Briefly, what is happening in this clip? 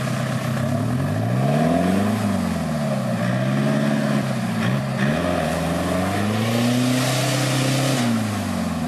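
Off-road vehicle's engine revving.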